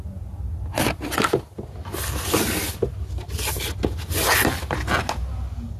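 Plastic Blu-ray cases being handled on a shelf: faint scattered clicks, taps and rustles, with longer scraping rustles about two and a half seconds in and again about four and a half seconds in.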